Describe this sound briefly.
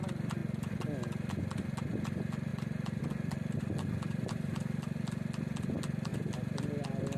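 Hooves of a Sindhi crossbred mare clip-clopping on asphalt as she trots pulling a two-wheeled cart, over a steady engine hum from the following vehicle.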